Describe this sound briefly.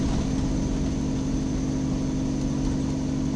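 Semi truck's diesel engine running at a steady pitch, heard from inside the cab as a constant drone with a faint high whine.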